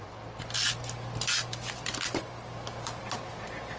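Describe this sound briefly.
Handheld adhesive tape runner being handled and drawn across patterned paper in a series of short scratchy strokes, with light paper rubbing between them.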